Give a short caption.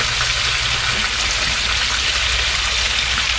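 Breaded jack crevalle fillets sizzling steadily as they shallow-fry in hot oil in a skillet.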